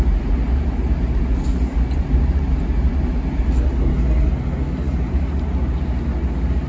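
Steady low vehicle rumble, with a couple of faint light clicks.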